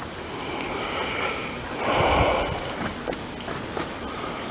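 Steady high-pitched chorus of crickets, with a brief louder scuff about two seconds in.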